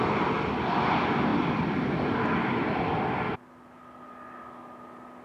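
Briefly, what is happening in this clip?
Twin-engine business jet taking off at full power.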